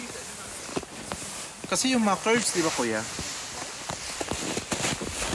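A person talking briefly some way off, quiet against faint outdoor background, with a few scattered soft clicks.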